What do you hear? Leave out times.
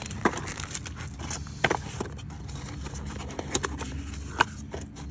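Cardboard box and plastic packaging being handled, with rustling, scraping and small clicks and clinks of a new replacement carburetor and its gaskets and metal parts.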